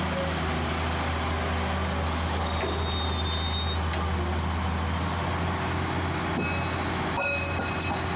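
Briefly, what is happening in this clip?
A tracked excavator's diesel engine running steadily as the machine works a lifting magnet.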